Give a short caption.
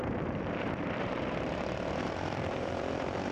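Yamaha Raptor 700R quad's single-cylinder four-stroke engine under way, its pitch rising and falling again and again as it revs up through the gears and eases off.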